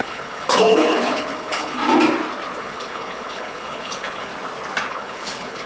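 Aluminium cooking-pot lid clanging twice as it is lifted off and set aside, each clang short and metallic with a brief ring, about a second and a half apart. After that there are faint scrapes and ticks of a wooden spatula stirring the simmering greens in the pot.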